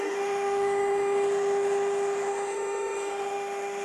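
The Z-axis stepper motors of a SUNLU S9 Plus 3D printer whine with one steady tone during a move in its auto-leveling routine, stopping at the very end. The owner finds the Z axis the loudest part of the printer and puts it down to Z-axis drivers that are not the quiet kind.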